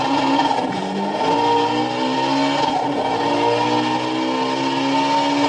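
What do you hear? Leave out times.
Car engine held at high revs under hard acceleration, its pitch slowly climbing with a few small dips, heard from inside the cabin.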